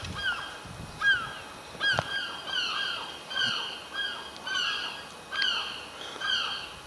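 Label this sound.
gull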